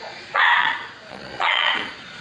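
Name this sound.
dog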